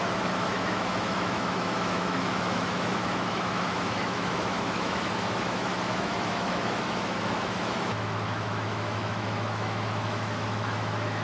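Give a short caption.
Steady drone of a passenger boat's engine under wind rushing over the open bow deck.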